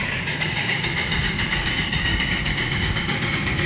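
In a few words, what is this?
miniature train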